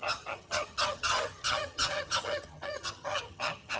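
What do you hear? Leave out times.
A flock of flamingos honking.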